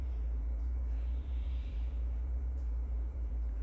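A steady low rumble or hum, unchanging throughout, with a faint even hiss above it.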